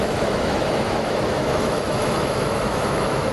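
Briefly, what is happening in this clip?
Boeing 737-800's CFM56-7B jet engines running as the airliner decelerates on its landing roll, a steady loud jet rumble and rush.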